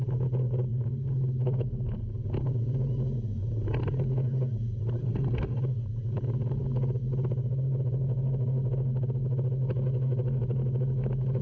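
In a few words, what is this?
motorboat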